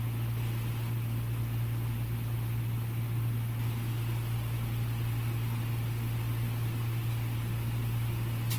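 A steady low hum with faint hiss under it, the background noise of the room or recording in a pause of speech. One faint short tick comes near the end.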